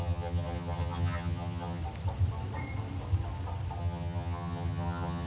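Night insects, crickets, trilling in a steady high-pitched chorus, over a low uneven rumble, with faint short distant animal calls now and then.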